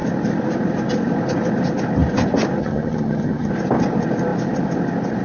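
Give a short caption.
A steady low hum with several light clicks and knocks.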